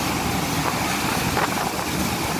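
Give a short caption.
Gale-force wind buffeting the microphone on a ferry's open deck in irregular gusts, over a steady rush of wind and rough sea.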